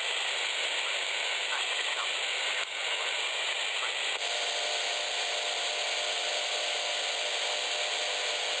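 Yaesu FT-817 receiver's speaker hissing with loud, steady static on the 28 MHz AM channel. A faint steady tone joins about halfway through and stops shortly before the end.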